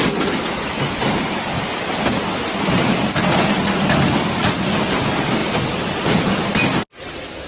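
Footsteps clanking on a metal-plate footbridge: irregular knocks over the steady rush of a rocky stream below. The sound cuts off suddenly about six and a half seconds in.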